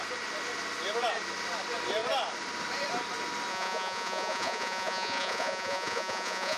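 A boat's engine running steadily while the boat cruises, heard from on board as a constant drone with a steady whine, with indistinct voices talking over it.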